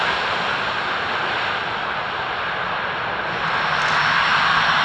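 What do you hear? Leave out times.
Boeing 787-9 jet engines on landing. It starts quieter.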